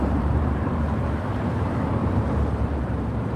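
Steady low rumble of street traffic, cars running on the road nearby.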